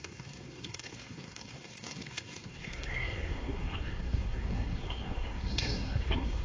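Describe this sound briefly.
Outdoor village ambience.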